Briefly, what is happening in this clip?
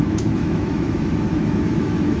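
Steady low mechanical rumble from background machinery, with a few light clicks and knocks scattered through it.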